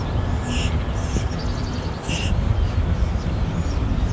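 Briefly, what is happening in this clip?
Acorn woodpeckers calling in two bouts of rapid, harsh repeated notes.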